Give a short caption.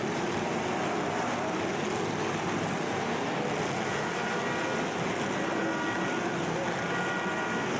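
Several demolition derby cars' engines running and revving loud at once.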